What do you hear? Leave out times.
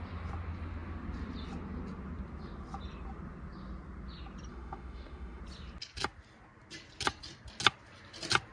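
Food being cut with a blade.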